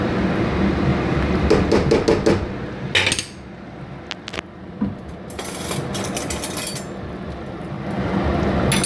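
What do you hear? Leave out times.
Spoon clinking, knocking and scraping against a stainless steel pot while stirring a thick stew.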